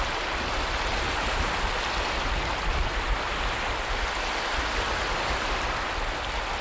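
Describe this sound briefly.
Shallow seawater washing over a sandy shore.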